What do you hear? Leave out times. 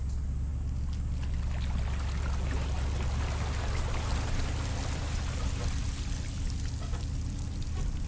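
Pickup truck's engine with a steady low hum, towing a bass boat on its trailer up a launch ramp.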